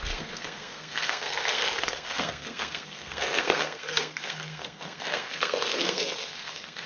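Plastic wrapping crinkling and crumpling as it is pulled apart and unwrapped by hand, in several swells of crackling.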